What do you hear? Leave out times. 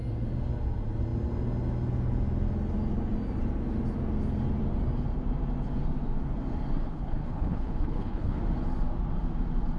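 A car driving.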